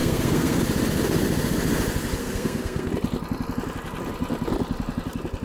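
A small engine running with a fast, even beat. It cuts in abruptly and eases a little in loudness after the middle.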